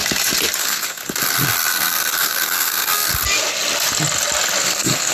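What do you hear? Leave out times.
Battery-powered Thomas & Friends toy engines pushing head to head on plastic track, their small motors whirring with many quick rattling clicks from the gears and wheels.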